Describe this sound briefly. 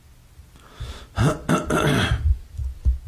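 A man clearing his throat close to a desk microphone.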